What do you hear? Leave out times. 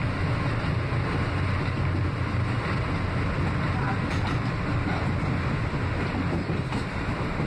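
Ride noise inside a moving NYC Subway R160B car (Alstom): a steady rumble of the train running on the track, with a few sharp clicks.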